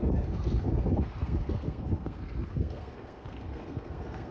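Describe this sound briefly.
Wind buffeting the phone's microphone in irregular low rumbling gusts.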